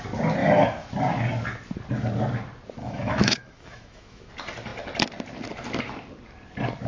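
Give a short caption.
Shar-pei dogs vocalising in rough play, a run of short, irregular growls and grumbles.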